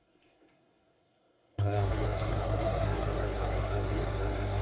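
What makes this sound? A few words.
sewing machine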